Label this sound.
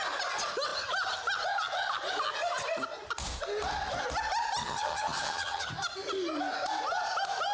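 laughter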